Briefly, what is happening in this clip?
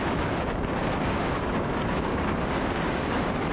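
Steady, loud wind rush buffeting the microphone of a camera riding along on a moving gravel bike.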